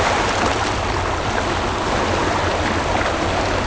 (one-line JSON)
{"title": "Nangan Township, Taiwan - Sound of the waves", "date": "2014-10-14 10:48:00", "description": "At the beach, Sound of the waves, A boat on the sea afar\nZoom H6+ Rode NT4", "latitude": "26.17", "longitude": "119.93", "altitude": "16", "timezone": "Asia/Taipei"}